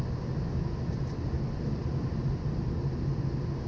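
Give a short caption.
Steady flight-deck noise of a Boeing 777 descending on approach: a constant low rumble with a fainter hiss above it, unchanging throughout.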